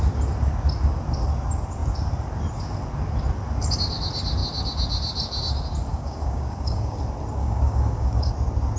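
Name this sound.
bird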